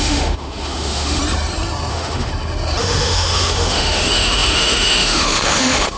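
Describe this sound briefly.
MN99S Defender 90 RC crawler's electric motor and gearbox whirring as it is driven, cutting out briefly several times as the throttle is let off.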